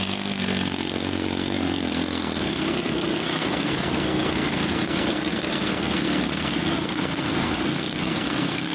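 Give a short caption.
Small engines of ride-on vehicles running steadily while under way, a green mini garden tractor among them.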